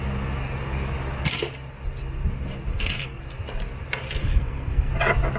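Small tools and parts being handled on a workbench: a few short scrapes and clicks over a steady low hum.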